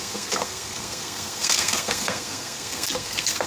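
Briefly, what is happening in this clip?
Irregular clicks, knocks and rattles of plastic parts and tools being handled as an air-conditioner control board is taken out of its housing. They come in clusters over a steady room hum.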